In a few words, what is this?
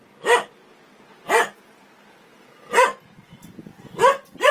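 dog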